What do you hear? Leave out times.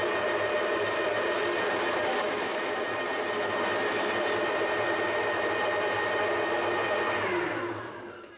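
A metal lathe cutting a taper, with a cordless drill power-feeding the top slide: a steady motor whine over the noise of the cut.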